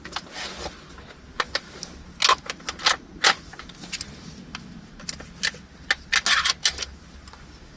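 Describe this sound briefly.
Hunting gear being handled and sorted in a pickup truck's cab: an irregular run of sharp clicks, rattles and rustles.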